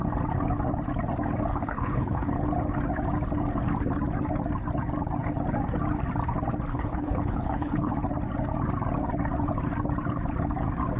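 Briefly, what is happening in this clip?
Steady churning and bubbling of water in a 55-gallon aquarium, heard from inside the tank.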